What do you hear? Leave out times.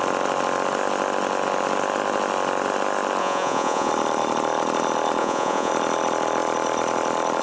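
Remington Super 754 chainsaw's two-stroke engine running steadily without cutting.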